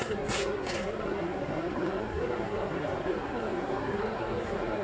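A spatula scrapes and taps a nonstick pot three or four times in the first second. Then a steady hiss with a constant hum follows as whole spices fry in hot oil.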